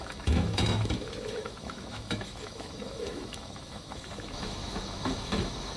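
Spoon stirring a pot of simmering stew, with two sharp knocks about half a second in.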